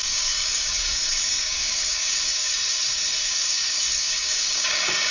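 Compressed air hissing steadily through the venturi of an OEM Tools coolant system refiller on the radiator, drawing a vacuum on the engine's cooling system.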